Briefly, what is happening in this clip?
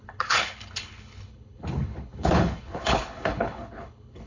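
Kitchen items being handled on a countertop.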